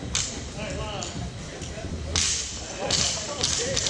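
Barbell loaded with bumper plates striking the rubber gym floor as it is lowered between lifts: three sharp slaps, the loudest about two and a half seconds in. Voices carry in the background.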